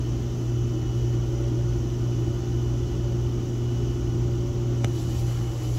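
Steady low machine hum with a faint hiss, and one faint click near the end.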